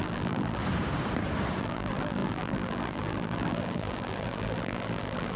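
Aerial fireworks shells bursting: about five sharp bangs at uneven intervals, over a steady rushing noise.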